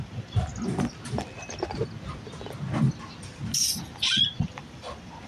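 Domestic cats scuffling on a cloth window perch: faint small rustles, then two short, hissy bursts about three and a half seconds in.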